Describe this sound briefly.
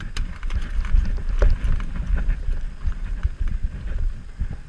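Mountain bike running down a dirt forest trail: a steady rumble of tyres and suspension over roots and ruts, with frequent sharp clicks and clatters from the bike over bumps and wind buffeting the camera microphone.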